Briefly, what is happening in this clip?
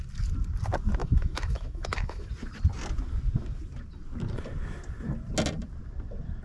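Fishing tackle being handled: a few sharp plastic clicks as a lure is taken from a tackle box and tied onto the line, over a steady low rumble.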